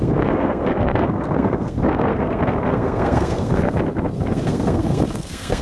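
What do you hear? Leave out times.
Gusty wind buffeting the microphone, with the scrape of ski edges carving on hard-packed snow as racers pass through the gates.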